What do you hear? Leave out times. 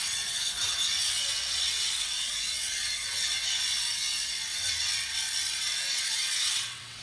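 Angle grinder grinding a steel rectangular tube.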